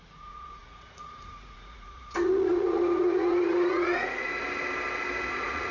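SUPERMAX G-2238 engine lathe's headstock spindle starting up about two seconds in. Its gear whine rises in pitch for a couple of seconds as the chuck comes up to speed, then runs on as a steady whine.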